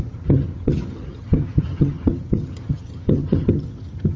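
Marker pen writing on a whiteboard: a quick run of short strokes and taps, about three a second.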